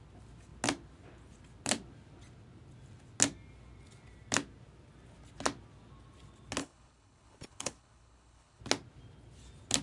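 A steady run of sharp clicks, about one a second.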